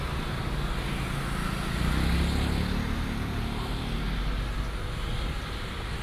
Sec., Douzhong Rd., Tianzhong Township - Walking in the traditional market
Walking in the traditional market, Traffic sound
6 April 2017, ~10:00